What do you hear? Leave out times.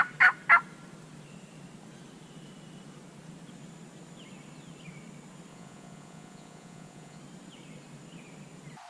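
Turkey yelping.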